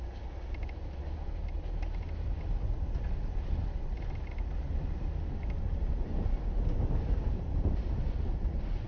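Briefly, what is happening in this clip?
4x4 off-road vehicle's engine running at low speed as it drives over a rough dirt trail, with a steady low rumble and rattling clatter from the body and suspension.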